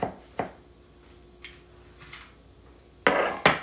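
A knife cutting into a cherry cream cheese pie in a foil pie pan: a few light clicks at first, then two loud, short scraping knocks near the end.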